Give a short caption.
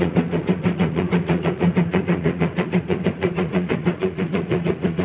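Deutsche Reichsbahn class 35 steam locomotive 35 1097-1 working hard up a steep grade, its exhaust beats fast and even.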